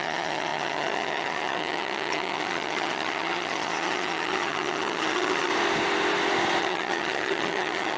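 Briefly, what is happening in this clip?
Bobcat S250 skid steer's Kubota V3300 four-cylinder turbo diesel engine running.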